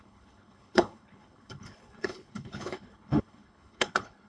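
Computer keyboard and mouse clicks during data entry: one sharp click about a second in, a run of faint taps between about two and three seconds, and two quick clicks about four seconds in.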